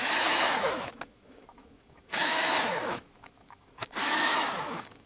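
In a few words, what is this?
cordless drill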